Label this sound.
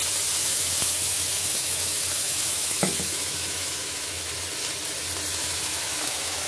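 frying food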